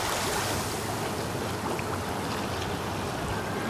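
Pool water sloshing and settling just after a person's jump in, fading within about a second to a low, steady outdoor hiss.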